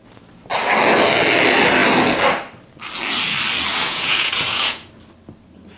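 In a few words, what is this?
plastic bag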